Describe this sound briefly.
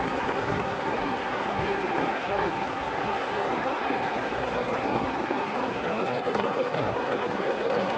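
Polly 2 miniature live-steam locomotive running steadily, heard close from the riding truck behind it: continuous quick chuffing from the exhaust mixed with the rattle of wheels on the rails.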